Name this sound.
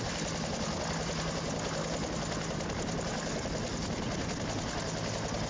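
machine gun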